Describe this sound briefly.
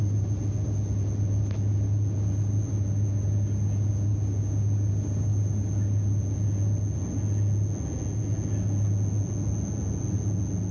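Cabin noise of an ATR 72 turboprop on approach and landing: the turboprop engine and propeller outside the window give a loud, steady low drone. A thin, steady high whine sits above it.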